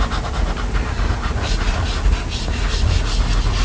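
Chalk pastel scratching across paper in quick, repeated strokes as a drawing is coloured in.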